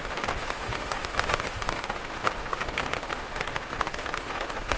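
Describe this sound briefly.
Light rain falling on an umbrella, a dense run of small drops ticking.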